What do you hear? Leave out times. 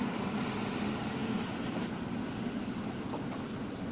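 Union Pacific streamlined passenger cars rolling past on the track.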